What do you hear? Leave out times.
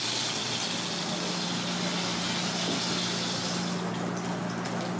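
Monkfish pieces sizzling in oil in a small cast-iron pan.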